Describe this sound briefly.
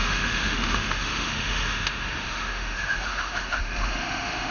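Go-kart engine running hard through a lap.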